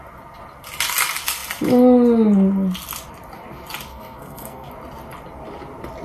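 A crunchy hard-shell taco bitten into about half a second in: a brief crunch of the shell, followed by a short falling "mmm" hum, the loudest sound. Then quieter chewing with small crunches.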